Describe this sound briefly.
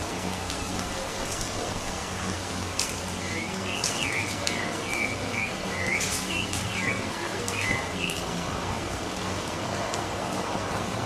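Steady rain falling.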